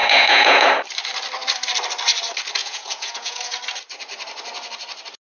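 A carving gouge chipping out the spokes of a wooden wheel in quick, loud strokes with a slight metallic ring. About half a second in, this gives way to quieter, rapid scratching and rubbing on the wood, which cuts off near the end.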